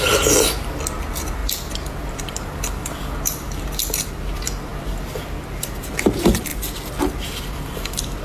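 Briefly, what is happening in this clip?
A small metal fork scraping and clicking against the inside of roasted beef marrow bones.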